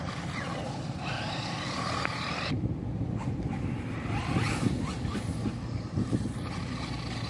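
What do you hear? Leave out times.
RC buggy running around a dirt track. After a cut, a nitro RC buggy's small engine runs and revs in rising and falling sweeps.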